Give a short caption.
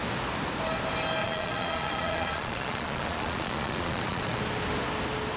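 Steady city street traffic noise heard from high above.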